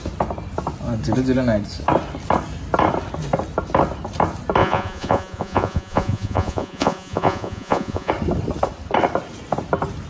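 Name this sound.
food preparation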